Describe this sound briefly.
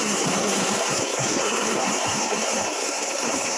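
Dirt bike engine running at low revs under a rapid mechanical rattle.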